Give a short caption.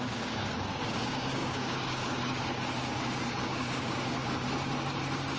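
Supercharged drag car's engine idling with a steady, loud note.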